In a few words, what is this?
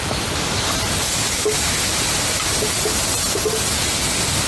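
frying pan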